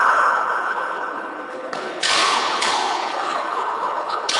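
Kendo fighters' kiai shouts and the sharp crack of bamboo shinai strikes with stamping feet on a wooden floor. A drawn-out shout at the start, then two sudden hits, about two seconds in and again near the end, each ringing on in the hall.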